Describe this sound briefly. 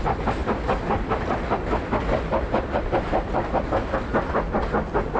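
China Railways JS class steam locomotive working a train, its exhaust beating in a fast, even rhythm.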